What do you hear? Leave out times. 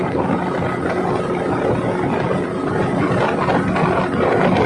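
Engine of a passenger speedboat running steadily at speed, a constant drone with the rush of water and wind over the hull.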